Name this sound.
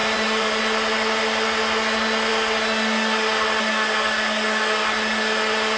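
orbital sander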